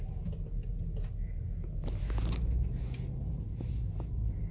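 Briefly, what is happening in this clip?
Low, steady rumble of a car's engine and tyres heard from inside the cabin as it drives slowly, with a few scattered clicks and knocks.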